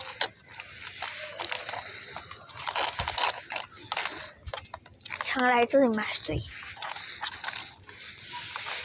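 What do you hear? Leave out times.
Irregular scuffing and crunching noise from a handheld phone being carried while walking over pavement.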